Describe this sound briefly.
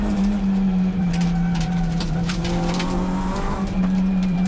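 Peugeot 106 S16 rally car's 1.6-litre sixteen-valve four-cylinder engine at high revs, heard from inside the cabin.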